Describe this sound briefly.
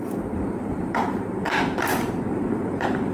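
Coloured pencil working on a paper colouring sheet over a desk.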